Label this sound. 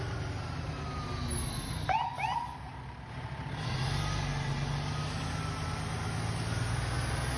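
fire truck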